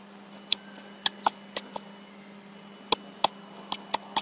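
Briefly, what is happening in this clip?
Computer mouse clicking: sharp, quiet ticks in quick irregular runs of three to six while a map is zoomed in on screen. A faint steady hum lies underneath.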